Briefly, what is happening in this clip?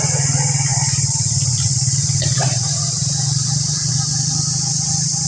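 Steady, high-pitched chorus of insects in tropical forest, with a low steady hum underneath.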